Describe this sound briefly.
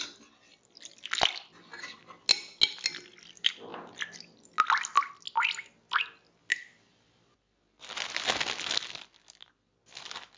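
Kitchen handling of boiled potato sticks: a wire skimmer scoops them out of a glass bowl of water, giving a run of clicks, clinks, splashes and scrapes.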